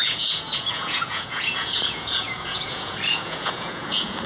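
Small birds chirping repeatedly in short high calls, with a few faint clicks and knocks in between.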